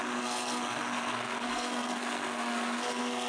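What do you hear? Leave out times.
A Philips ProMix 550 W hand blender runs steadily in a steel pot of milk cream, churning it to separate the butter.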